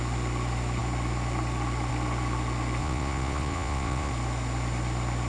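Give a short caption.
Vintage 1 hp Westinghouse single-phase capacitor-start induction motor started across the line, with no current limiter.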